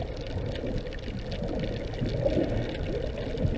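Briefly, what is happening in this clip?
Water sloshing and gurgling around a camera held under water, muffled and steady, with scattered small clicks and knocks.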